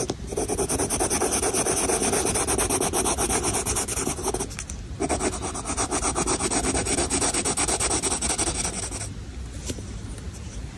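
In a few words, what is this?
pencil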